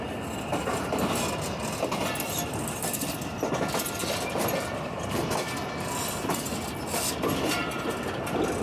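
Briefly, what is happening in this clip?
Passenger train coach running on the rails, its wheels clattering over rail joints and points in an irregular run of clicks over a steady rumble, heard through the coach's open doorway.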